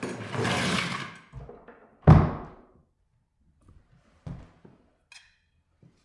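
A loud noisy rush lasting about a second and a half, then one heavy thud, the loudest sound here. About five seconds in, a faint clink of a metal spoon against a metal pan.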